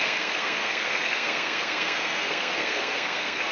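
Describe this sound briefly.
Heavy rain and strong storm wind making a steady rushing noise.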